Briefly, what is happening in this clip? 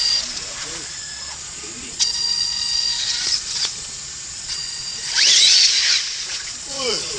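Electric motors and geartrains of scale RC crawler trucks whining as they drive through mud, rising and falling with the throttle, with voices talking in the background.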